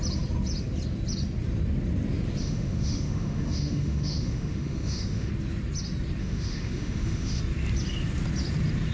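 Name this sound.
bird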